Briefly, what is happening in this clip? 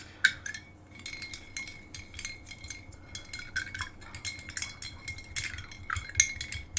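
A paintbrush scrubbed and swished in a glass of rinse water, with rapid scraping and clinks against the glass.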